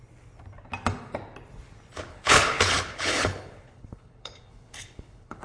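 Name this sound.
impact driver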